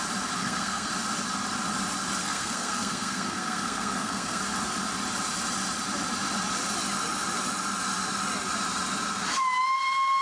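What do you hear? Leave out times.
LNER K1 steam locomotive 62005 standing ready to depart, its steam hissing steadily.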